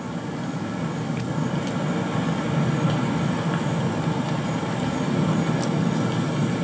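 Low, steady rumbling ambience playing as a soundtrack to a jungle scene, slowly swelling in level, with a few faint ticks above it.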